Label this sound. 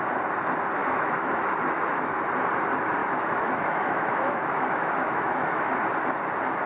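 steam whistle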